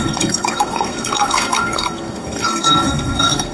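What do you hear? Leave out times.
Fresh lemon juice trickling and dripping through a mesh strainer into a glass measuring cup as lemon halves are pressed in a hand-held lemon squeezer.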